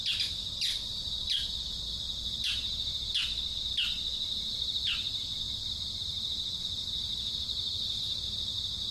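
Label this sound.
insects and bird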